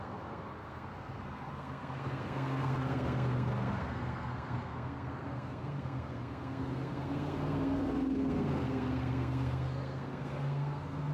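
A motor vehicle's engine humming steadily, swelling louder about three seconds in and again about eight seconds in.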